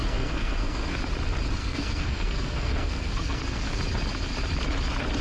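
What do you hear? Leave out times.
Canyon Strive enduro mountain bike descending a dirt trail at speed: constant wind rush and low buffeting on the action camera's microphone, mixed with tyres rolling over dirt and dry leaves and the rattle of the bike over bumps.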